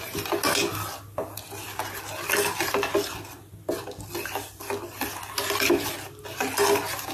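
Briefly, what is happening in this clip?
Metal spoon stirring jaggery melting in water in a steel pot, scraping and clinking against the pot's sides and bottom in irregular strokes with short pauses; the jaggery is being dissolved into a syrup over the heat.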